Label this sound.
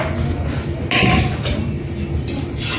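dough slapping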